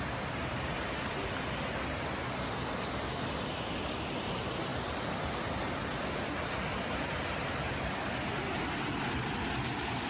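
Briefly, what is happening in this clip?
Houston Brook waterfall cascading over rock ledges into a pool: a steady, even rush of falling water.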